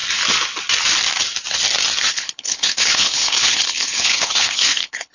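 Small resealable plastic bags of diamond-painting drills crinkling and rustling as a handful of them is swept and shuffled across a wooden table, with many short sharp crackles. The rustling thins to a few brief crinkles about five seconds in.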